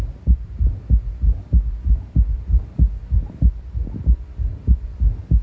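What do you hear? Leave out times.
Heart sounds heard through a stethoscope at the cardiac apex.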